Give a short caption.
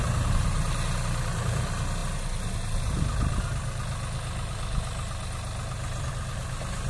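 John Deere tractor's diesel engine running steadily as it pulls a heavily loaded trolley over rough ground. The engine grows gradually fainter as the tractor moves away.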